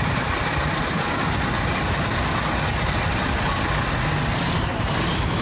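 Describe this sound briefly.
An FDNY aerial ladder truck's diesel engine running steadily close by.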